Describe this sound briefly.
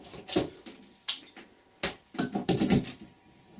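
Scattered clicks and knocks of handling as the band saw's power cable is plugged in.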